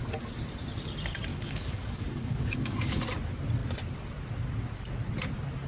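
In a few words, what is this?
cooking pans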